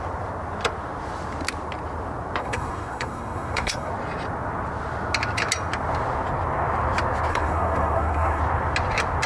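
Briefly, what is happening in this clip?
Irregular sharp clicks and taps of hands working at the plastic and metal fittings on the side of a generator, over a steady background hiss.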